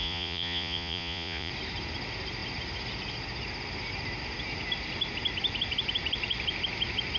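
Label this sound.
bird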